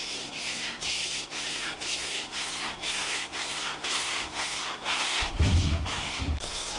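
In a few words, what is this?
rubbing pad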